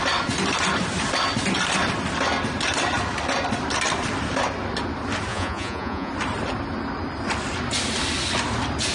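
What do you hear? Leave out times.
Automatic horizontal cartoning machine running.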